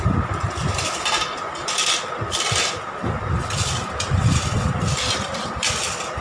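A stainless steel plate scraping and rattling on a tiled floor as a hand pushes it, in several short scrapes, with low thumps and a steady faint hum underneath.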